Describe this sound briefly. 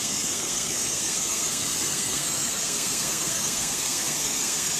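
River water rushing steadily through a narrow rock gorge: a continuous, even noise with no breaks, and a steady high hiss over it.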